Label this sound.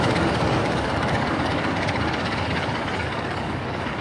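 freight train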